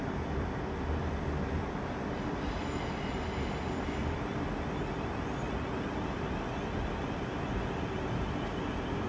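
A passenger train at a station platform: a steady drone with faint steady hums through it, and a short sharp click near the end.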